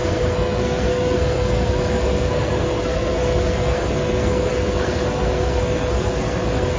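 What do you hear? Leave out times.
Steady airliner cabin noise: an even rush of air with a constant hum underneath.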